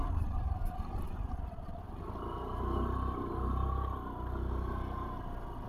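Suzuki Burgman Street 125 scooter's single-cylinder engine running while riding over a rough road, a steady whine that wavers slightly over a low rumble.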